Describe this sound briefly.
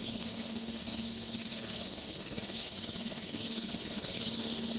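A loud, steady, high-pitched insect chorus.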